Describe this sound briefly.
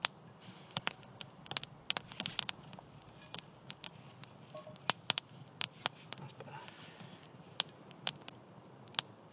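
Split-wood campfire crackling.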